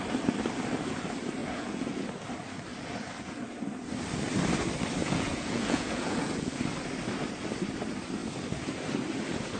Snowboard Slide Loop Mono 03
Snowboard - Loop.
Other Snowboard loops:
Gear: Tascam DR-05.
snowboard, sliding, slide, field-recording, winter-sport, snow, winter, glide, ice, gliding, loop